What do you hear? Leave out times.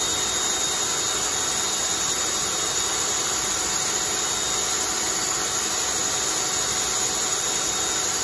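Cordless drill motor running steadily at constant speed, spinning a homemade wooden centrifuge rotor: an even whir with a few steady tones that does not change.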